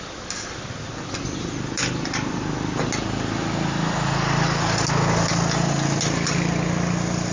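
Scattered faint metallic clicks and ticks from a hex key working the bolt of an aluminium solar-panel end clamp as it is tightened onto the rail. A low hum swells in the second half and eases off near the end.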